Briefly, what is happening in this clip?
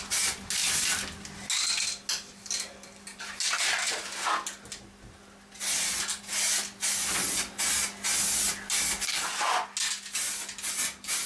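Aerosol spray-paint can spraying in many short bursts of hiss with brief pauses between them.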